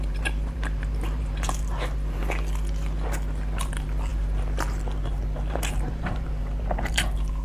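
Close-miked eating of glutinous-rice dumplings (zongzi): biting and chewing with a rapid run of small mouth clicks, over a steady low electrical hum.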